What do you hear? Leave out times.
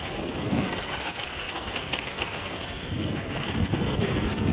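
Wind buffeting the microphone and skis hissing and scraping over packed snow during a downhill run, a steady rushing noise with gustier rumbling stretches.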